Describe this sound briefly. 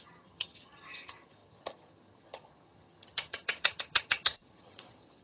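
Massage on bare skin: hands rubbing and patting.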